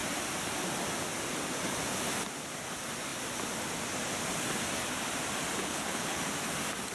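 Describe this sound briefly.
Nunobiki Falls pouring down a rock face into its plunge pool: a steady, even rush of falling water.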